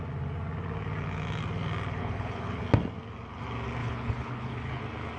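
Steady low hum of a running vehicle engine, broken a little over two and a half seconds in by one sharp firework bang and, about a second later, a fainter thud.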